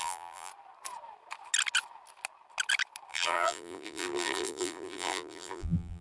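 Small clicks and taps of a plastic LED smart bulb being handled and fitted back together, with a brief scraping rustle about halfway. Near the end a low mains hum sets in abruptly as the bulb is connected to power.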